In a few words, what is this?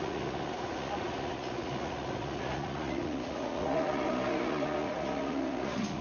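air hose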